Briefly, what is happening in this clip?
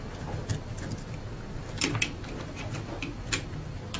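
Irregular small clicks and rattles of hands fitting plastic wire connectors and cables onto a hexapod robot's controller board.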